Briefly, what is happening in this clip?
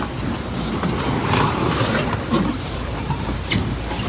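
Handling noise of an aluminum canoe being moved by hand through brush: rustling and scraping.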